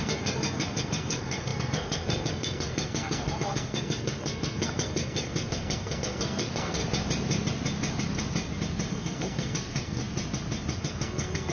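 Suzuki Sport 120's two-stroke single-cylinder engine idling steadily through its exhaust, with an even, rapid beat.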